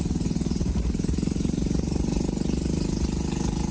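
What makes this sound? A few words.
motorcycle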